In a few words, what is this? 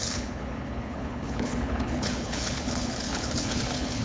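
MIG welder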